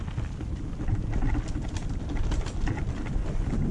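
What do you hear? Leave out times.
Riding noise from a mountain-bike action camera: wind buffeting the microphone and tyres crunching over a dirt trail, with many small clicks and rattles from the bike.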